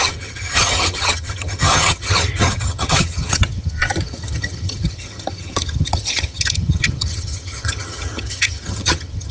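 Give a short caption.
Stroup puukko knife blade shaving a wooden stick.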